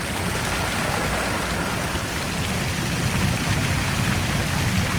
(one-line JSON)
{"title": "Śląska, Siemianowice Śląskie, Poland - market square, fountain", "date": "2018-10-18 18:10:00", "description": "Siemianowice Śląskie, market square, but no market takes place here. Sound of the fountain\n(Sony PCM D50)", "latitude": "50.31", "longitude": "19.03", "altitude": "275", "timezone": "Europe/Warsaw"}